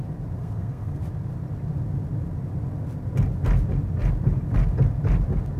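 Michelin Energy XM2+ tyres on a small car rolling at about 40 km/h with a steady low rumble. From a little past halfway comes a run of short thumps, about three a second, as the tyres cross thick raised painted road lines.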